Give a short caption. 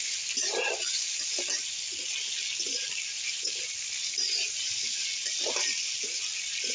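Chicken pieces sizzling in hot oil in a wok, with a steady hiss.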